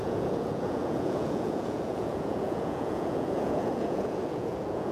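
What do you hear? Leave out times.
Heavy ocean swell surging and breaking over rocks.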